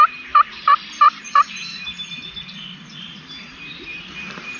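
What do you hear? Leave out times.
Wild turkey gobbling faintly several times, over the chirping of songbirds at dawn.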